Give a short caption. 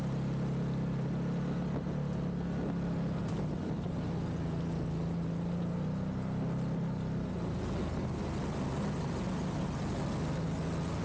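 Side-by-side's engine running steadily at low to moderate revs, its pitch drifting up and down a little with the throttle.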